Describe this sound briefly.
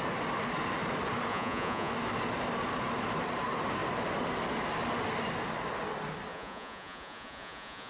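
Tokaido Shinkansen trains passing at reduced speed for the snow. The running noise of one train.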